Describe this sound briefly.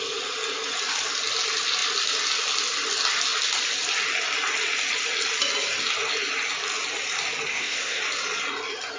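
Vegetables sizzling in a hot frying pan as boiled pasta is spooned in: a steady frying hiss.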